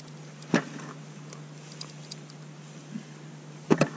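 Sharp clicks and knocks from handling a short ice-fishing rod and a small bass just pulled from the hole: one about a second in and a quick pair near the end, over a low steady hum.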